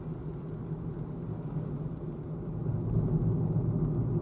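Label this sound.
car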